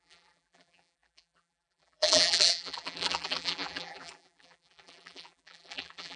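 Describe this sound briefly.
Plastic treat bag crinkling and rustling in bouts with short silent gaps.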